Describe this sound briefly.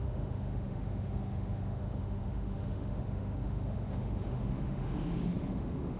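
Steady low rumble of a car moving in slow city traffic, engine and road noise heard from inside the cabin.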